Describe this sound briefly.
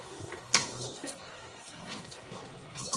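Wooden spatula stirring cooked rice in a metal pan, scraping and knocking against the pan in a string of irregular strokes.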